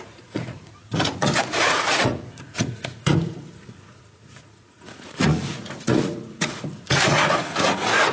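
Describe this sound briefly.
Shovel scraping and knocking chicken manure out of a tipped wheelbarrow.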